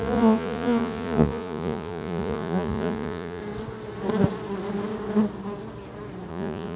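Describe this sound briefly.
Honeybees buzzing at close range, a steady wavering drone that swells and fades as bees move near. A few sharp knocks stand out.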